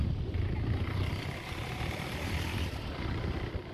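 Low engine rumble with road and wind noise from the open back of a moving goods vehicle, easing off near the end.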